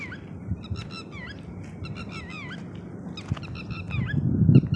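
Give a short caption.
Lapwing alarm calls.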